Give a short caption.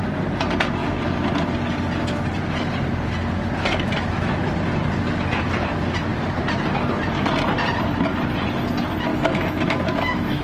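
Kubota mini excavator's diesel engine running steadily under digging load.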